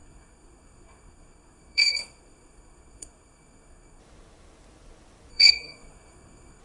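Shortkiller short-removal tool beeping twice, short high-pitched beeps about three and a half seconds apart in a steady repeating series, while it works on a partial short on the iPhone 8 board.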